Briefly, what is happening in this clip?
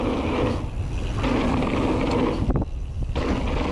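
Mountain bike going down a rough downhill trail: a steady rumble of tyres on dirt and rattling bike parts, mixed with wind on the microphone. It is broken now and then by brief dips.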